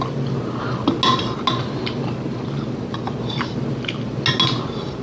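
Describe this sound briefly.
A metal spoon clinking against a soup bowl while scooping soup.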